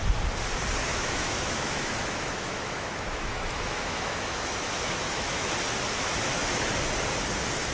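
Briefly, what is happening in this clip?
Lake Superior surf washing onto the shore.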